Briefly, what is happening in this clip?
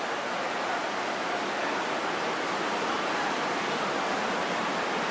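Steady, loud rushing noise with no distinct events, growing slightly louder over the span.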